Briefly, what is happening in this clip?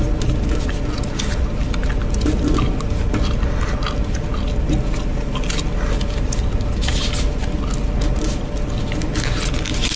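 A sheet of origami paper being folded and creased by hand: faint, scattered rustles and crinkles.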